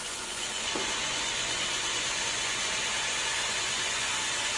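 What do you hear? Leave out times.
Band sawmill running steadily, its blade cutting squared teak timber.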